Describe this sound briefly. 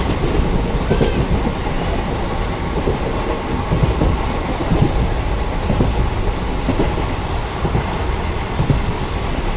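An Indian Railways ICF passenger coach's wheels running over the track, heard from inside the moving coach: a steady rumble with a clickety-clack of rail-joint knocks, a few of them louder.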